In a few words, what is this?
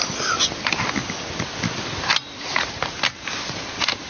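rifle handling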